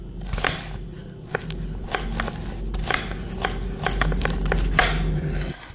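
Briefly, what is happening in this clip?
Chef's knife chopping mushrooms and carrot on a wooden chopping board.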